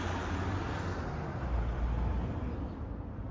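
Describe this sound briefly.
A road vehicle passes.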